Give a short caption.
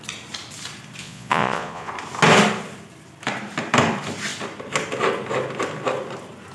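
A few knocks and clunks from handling the plastic back of a flat-screen TV and its stand parts while the stand is being fitted.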